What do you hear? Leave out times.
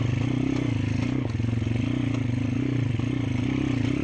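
Pit bike's single-cylinder engine revving hard and labouring as it climbs a steep, rutted hill, with the chassis rattling over the ground.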